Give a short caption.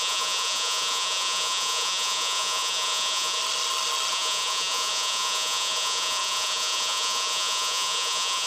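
A motor-driven machine running steadily: an even hiss with a constant whine that never changes.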